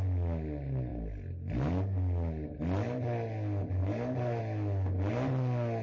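Honda Civic Turbo's 1.5-litre turbocharged four-cylinder revved in quick repeated blips through a full-system stainless-steel racing exhaust, loud, the pitch rising and falling about once a second.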